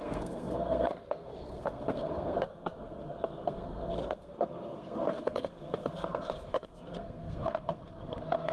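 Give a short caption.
Skateboard wheels rolling on a concrete sidewalk.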